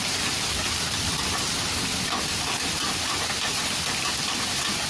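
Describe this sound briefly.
Heavy rain with hail pouring down: a steady hiss dotted with many sharp ticks of stones and drops striking.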